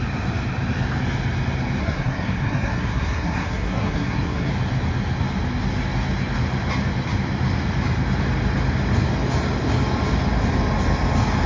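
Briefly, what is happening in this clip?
Freight train rolling past: loaded tank cars running on the rails, with the low drone of the rear pushing locomotive, a Union Pacific GE ES44AC diesel, growing steadily louder as it approaches.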